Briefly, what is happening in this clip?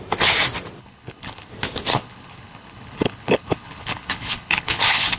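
Playing cards being slid and rearranged by hand.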